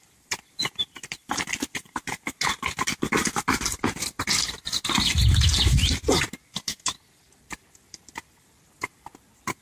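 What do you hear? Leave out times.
Running footsteps of race runners passing on a brick-paved path: many quick, overlapping footfalls, with two busier, louder stretches.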